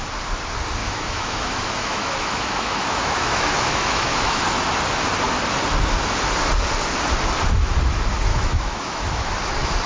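Tram in motion: a steady hiss and rumble of wheels running on the rails, with deeper low rumbles that come and go in the last few seconds.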